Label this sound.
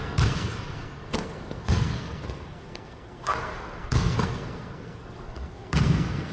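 basketball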